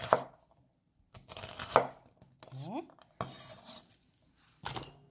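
A kitchen knife slicing through a peeled onion and knocking against a wooden cutting board, a handful of unhurried cuts a second or two apart.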